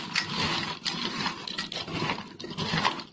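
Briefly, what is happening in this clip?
Crisp pan-fried Maggi noodle pieces crackling and rustling as a hand tosses them with chopped onion and tomato in a steel bowl, an irregular run of crunchy crackles.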